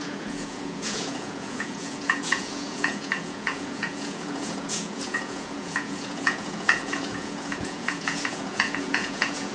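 Wooden rolling pin rolling out dough on a floured board, with irregular light clicks and taps as the pin and hands knock against the board. A steady low hum runs underneath.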